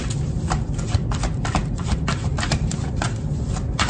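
A deck of tarot cards being shuffled by hand: a quick, irregular run of soft card clicks and flicks.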